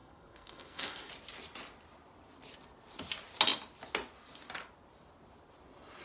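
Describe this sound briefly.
Scattered clicks, knocks and light rattles of plastic lawnmower parts being handled during assembly of a Bosch Rotak 34-13.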